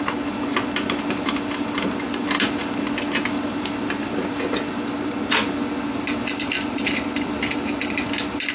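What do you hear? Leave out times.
Irregular metallic clicks and clinks from handling a hard drive, screws and a metal drive caddy during mounting, with a steady low hum underneath.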